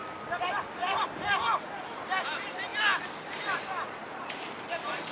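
Footballers shouting calls to each other across the ground, several short, distant calls one after another, most of them in the first half.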